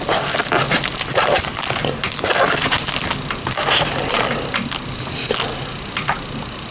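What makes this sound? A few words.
food packaging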